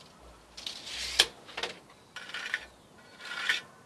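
A spirit level scraping and knocking against a rough concrete-block wall as it is positioned: a handful of short rasping scrapes with a few sharp clicks between them.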